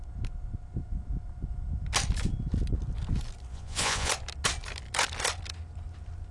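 Airsoft guns firing: a sharp crack about two seconds in, then a quick volley of about six cracks over the next second and a half, and one more near the end.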